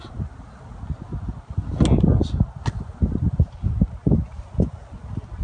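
Wooden beehive parts knocking and scraping as the shim is lifted off and a frame is pulled from the box, with a few sharp knocks in the middle and a low uneven rumble underneath.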